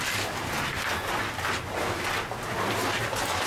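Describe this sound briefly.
Irregular scuffs and rustles of a hiker scrambling through a narrow rock slot, with the body-mounted camera rubbing as they move.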